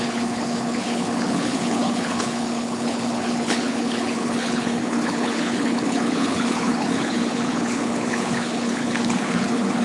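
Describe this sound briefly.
Light water sloshing and splashing from a golden retriever paddling in a swimming pool, over a steady low mechanical hum.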